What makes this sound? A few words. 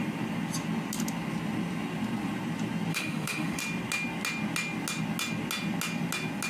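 hammer on anvil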